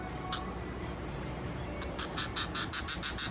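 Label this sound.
budgerigar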